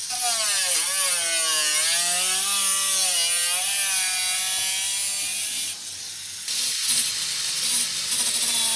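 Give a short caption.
Electric angle grinder with a flap disc grinding rust off a car's steel door sill, its whine falling and rising again and again as it is pressed in and eased off.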